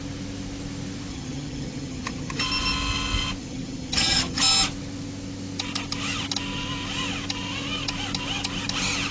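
Kebtek KTE-35 cordless pruning shears' brushless motor whining as the blade is worked open and shut: a run of about a second, two short bursts, then a longer run whose pitch wavers up and down as the progressive trigger is eased in and out.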